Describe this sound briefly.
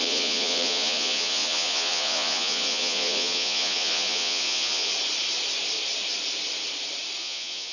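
Cicadas singing in chorus, a steady, dense, high buzz.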